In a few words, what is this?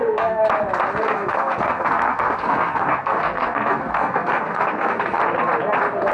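applause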